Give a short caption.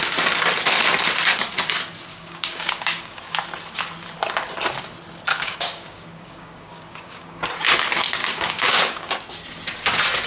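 Clear plastic vacuum-sealer bags crinkling and rustling as a halved rack of pork ribs is handled and slid into one.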